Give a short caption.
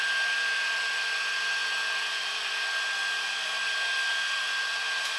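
Creality Ender 3 3D printer with a 32-bit V4.2.2 mainboard (not the silent board) running a print: the steady whir of its fans with a constant high-pitched tone over it, and its stepper motors driving the print head.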